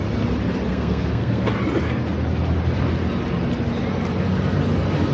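Street traffic: a steady low engine rumble from passing and idling vehicles.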